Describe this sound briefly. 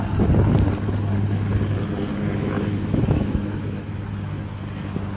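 UH-1Y Venom helicopter's four-blade main rotor and twin GE T700 turboshaft engines running as it comes in low and sets down.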